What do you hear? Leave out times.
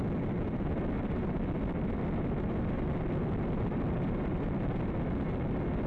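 FPV quadcopter motors buzzing steadily in flight, heard loud and hissy through the onboard camera's audio over the analog video link, with a thin whine that shifts pitch in small steps.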